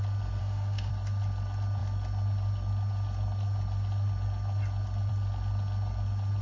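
Small metal lathe running steadily, its motor and spinning chuck giving a constant low hum with a faint regular pulse, as a centre drill is fed into the end of the workpiece.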